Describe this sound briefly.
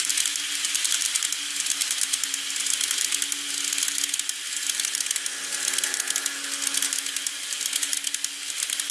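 KATO N-gauge model electric trains running on track: a steady motor hum with a hiss and a rapid, even clicking of wheels over rail joints.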